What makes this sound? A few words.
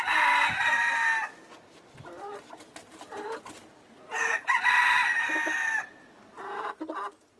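chicken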